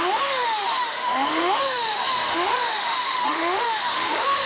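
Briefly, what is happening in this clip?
Suzuki RP68 50 cc two-stroke racing engine revved up and down over and over in quick throttle blips.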